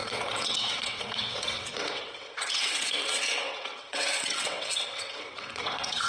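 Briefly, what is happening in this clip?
Close-miked eating of soft iced cake: bites, chewing and wet mouth sounds, with many sharp little clicks throughout.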